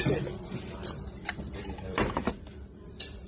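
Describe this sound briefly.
Cutlery clinking against ceramic plates and bowls at a meal: a handful of sharp clinks.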